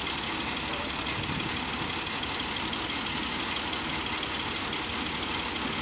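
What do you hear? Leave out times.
Crane-mounted drilling rig's diesel engine idling steadily.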